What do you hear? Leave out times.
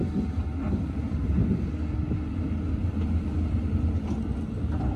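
Diesel engines of Caterpillar 320C hydraulic excavators running steadily as they dig, a constant low drone.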